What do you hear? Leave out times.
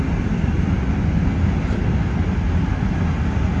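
Container wagons of a freight train rolling past: a steady rumble of steel wheels on the rails.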